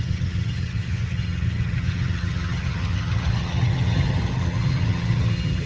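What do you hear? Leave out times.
Diesel locomotives of an approaching intermodal freight train: a low engine rumble growing steadily louder.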